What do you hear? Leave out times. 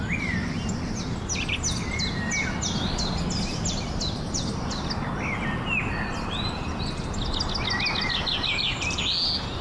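Several birds singing and calling: quick chirps, sliding whistles and rapid trills, over a faint steady outdoor background noise.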